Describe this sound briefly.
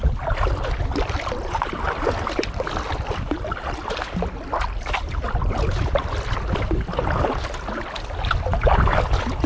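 Sea kayak paddling: paddle blades dipping, with water splashing and dripping around the hull, and wind rumbling on the microphone.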